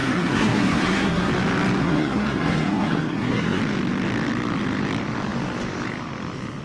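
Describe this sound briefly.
Many motocross dirt bike engines revving together as a pack races past.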